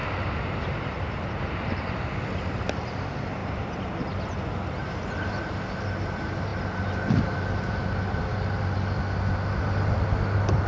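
Airbus A380's four Rolls-Royce Trent 970 engines making a steady low rumble and hum as the airliner rolls out on the wet runway after touchdown, with a faint thin whine coming in about halfway. A single sharp knock sounds about two-thirds of the way in.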